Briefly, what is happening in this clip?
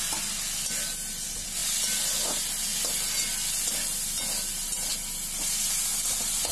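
Grated radish, green peas and chopped tomato sizzling in oil in a kadai, a flat metal spatula scraping and stirring through them. A steady hiss with scattered scrapes of the spatula against the pan.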